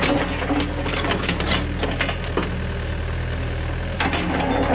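Midi excavator's diesel engine running steadily under load while the bucket teeth rake and scrape through hard, rocky ground to loosen it, with many sharp clicks and knocks of stones and dirt against the steel bucket.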